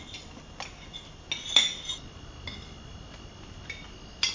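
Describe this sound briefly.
Metal cutlery clinking and scraping against ceramic plates and a pan during a meal: scattered light clinks that ring briefly.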